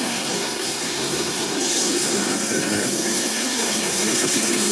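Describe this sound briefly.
Table saw running and ripping wooden strips along its fence, the blade cutting steadily through the wood over a steady motor hum.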